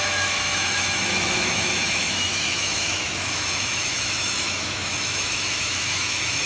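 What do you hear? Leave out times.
Head-and-tailstock welding positioner's drives slowly rotating a large steel frame: a steady low hum.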